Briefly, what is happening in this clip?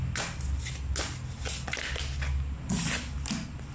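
Small oracle cards being shuffled and handled, with many quick irregular clicks and flicks and cards laid down on the table, over a low steady hum.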